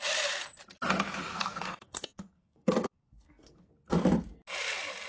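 Irregular bursts of scraping and rustling as electrical wires and metal parts are handled and pushed into place, with a short sharp click about two and a half seconds in.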